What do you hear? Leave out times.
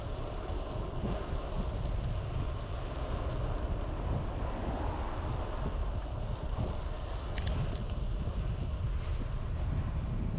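Wind buffeting the microphone of a moving bicycle in gusty weather, a steady low rumble.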